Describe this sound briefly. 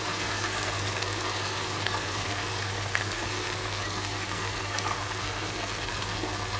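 Sliced meat sizzling in oil in a nonstick frying pan.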